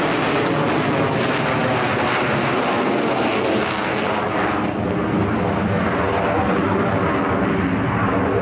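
Eurofighter Typhoon FGR4's twin Eurojet EJ200 turbofans running in afterburner: a steady jet roar with a ragged crackle on top. About four and a half seconds in, the crackle and highest hiss fade while the lower roar carries on.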